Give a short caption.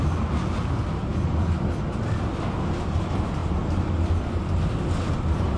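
Tram running along the track, a steady low rumble of wheels on rails with a few light clicks.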